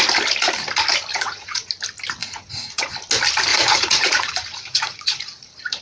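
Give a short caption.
Baby slapping and patting bathwater in a large plastic tub: runs of rapid, sharp splashes.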